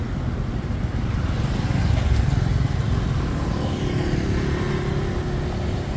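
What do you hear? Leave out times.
Steady city street traffic with motorbike and car engines passing close by, as a low rumble with a few louder swells.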